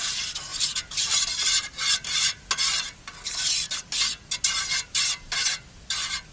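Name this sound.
stirring utensil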